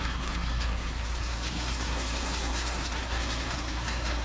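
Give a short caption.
1961 Massey Ferguson 35 tractor engine running steadily under load while it drives a Rinieri BRM150 hedge trimmer's cutter bar through the hedge.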